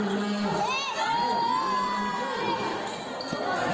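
Spectators shouting and cheering at a basketball game, many voices calling over one another, with a basketball being dribbled on the court.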